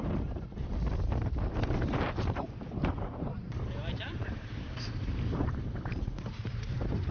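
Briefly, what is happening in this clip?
Car engine running with a steady low drone, with frequent knocks over it and voices in the background.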